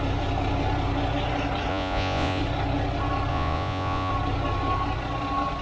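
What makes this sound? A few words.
truck engine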